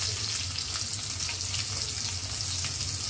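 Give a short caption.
Rupchanda (silver pomfret) fish frying in hot oil in a pan: a steady sizzle.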